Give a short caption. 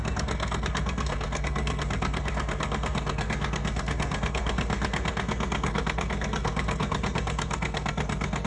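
Antique John Deere two-cylinder tractor engine working under heavy load as it pulls a weight-transfer sled, with a steady, rapid exhaust beat.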